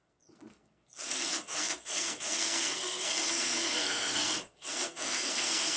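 Cordless drill boring into the edge of a wooden board with a long twist bit, the bit grinding through the wood. One long run of drilling starts about a second in and lasts about three and a half seconds, followed by several shorter bursts near the end.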